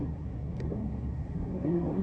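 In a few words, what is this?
car engine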